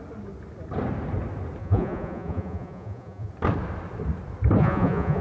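Aggressive inline skates hitting the metal-edged curb box, with hard clacks about one, two, three and a half, and four and a half seconds in, the last the loudest. Between the hits the skate wheels rumble on the hall floor, and each hit echoes in the large hall.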